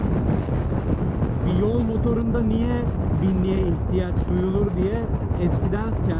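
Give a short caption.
Moto Guzzi V100 Mandello's transverse V-twin under hard acceleration in fourth gear.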